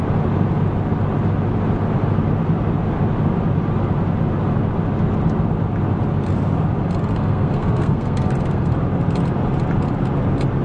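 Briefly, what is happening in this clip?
Car driving along a road, with steady engine and road noise heard from inside the cabin.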